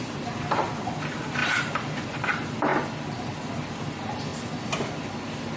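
Kitchen knife and utensils knocking on a cutting board: about five scattered light knocks, the loudest about three seconds in, with no steady chopping rhythm.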